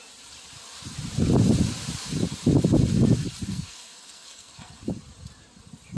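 Wind buffeting the microphone in two strong rumbling gusts, the first about a second in and the second about a second later, over a steady hiss of wind.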